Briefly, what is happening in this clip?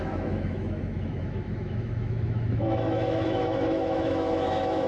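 Diesel freight locomotive's air horn.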